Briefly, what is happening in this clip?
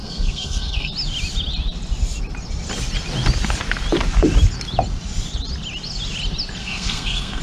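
Small birds chirping repeatedly in short high calls over a low rumbling background, with a few light knocks.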